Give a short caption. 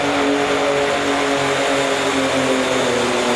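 Diesel engine of a John Deere garden pulling tractor running hard under load as it drags the weight-transfer sled. The note holds steady.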